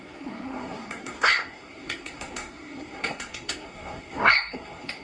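Puppies yapping: two short, high-pitched yaps with a rising pitch, about three seconds apart, with small claws clicking on a tile floor between them.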